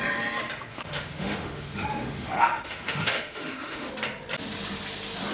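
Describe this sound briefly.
Pigs grunting and calling in a pen, with several sharp knocks.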